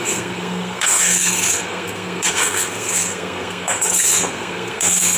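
A spatula scraping the inside of a metal kadai, about five separate strokes each around half a second long, as the last of a chicken curry is scraped out into a pressure cooker.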